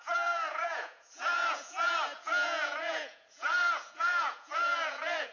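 Protest chant: a man shouting slogans through a megaphone with a crowd of protesters joining in, short shouted phrases repeating in a steady rhythm.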